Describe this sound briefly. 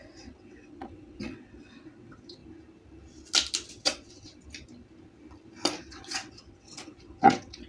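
Close-miked chewing and crunching of crisp green mango slices, with many small wet mouth clicks and a few louder bites, over a faint steady hum.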